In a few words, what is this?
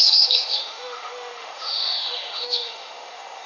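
bird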